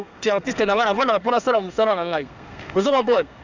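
Speech only: a man talking, with a few short pauses.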